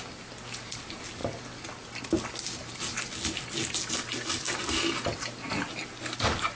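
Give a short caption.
Knife and fork cutting through a crispy fried lobster tail.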